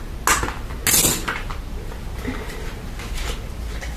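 Packaging being opened and handled by hand: a sharp snap about half a second in, then a louder, short crackling rustle at about a second, followed by faint rustling.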